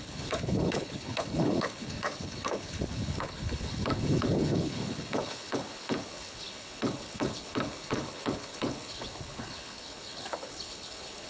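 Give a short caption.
Hammer driving large nails into a birch log crossbeam.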